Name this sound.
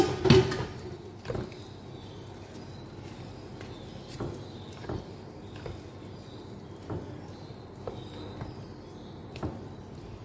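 spoon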